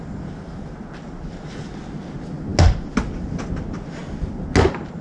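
Two sharp knocks about two seconds apart, each followed by a lighter knock: small thrown balls striking their targets and bouncing.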